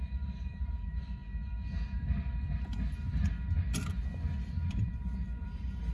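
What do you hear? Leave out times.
Freight train cars rolling past through a grade crossing, heard from inside a car: a steady low rumble of wheels on rail with a few sharp clanks.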